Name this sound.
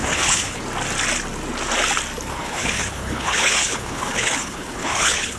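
wading footsteps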